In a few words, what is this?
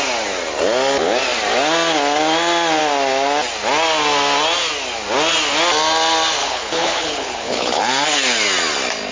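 chainsaw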